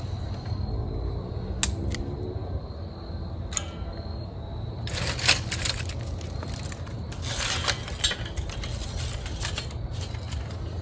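Dry split bamboo pieces being picked up and handled: rustling and clattering, with a few sharp clicks and two denser bursts of rustling around the middle.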